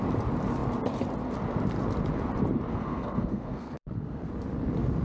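Wind buffeting the microphone and an electric unicycle's tyre rumbling over brick paving while riding, with many small clicks. The sound cuts out for an instant about three and a half seconds in, then resumes.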